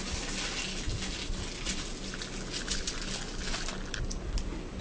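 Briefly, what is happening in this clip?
Crinkling and rustling of a cellophane snack-cracker wrapper being handled and opened, with scattered small clicks and taps at the table.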